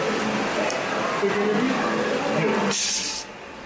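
Indistinct talking and crowd chatter, cut by a short burst of hiss about three seconds in, after which the background is quieter.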